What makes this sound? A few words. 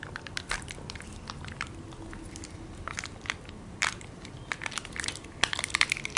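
wrapper crinkling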